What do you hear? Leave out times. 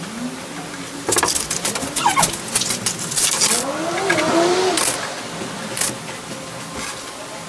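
Stretch fabric being handled on a wooden table.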